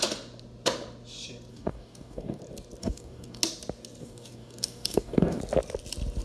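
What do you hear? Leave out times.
Foil booster-pack wrappers and packaging crinkling and rustling in the hands, with scattered sharp crackles.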